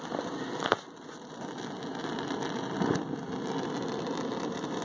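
Propane burner flame of a Force 10 Cozy Cabin heater (model 10000), burning with a steady hiss. A sharp click comes about a second in, after which the hiss dips briefly and builds back.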